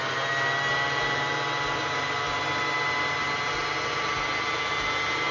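Singer Fashion Mate 3333 sewing machine's motor running in bobbin-winding mode, driving the bobbin on the winding spindle as the foot control is held down: a steady whine.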